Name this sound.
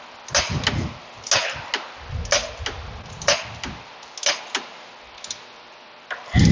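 ratchet wrench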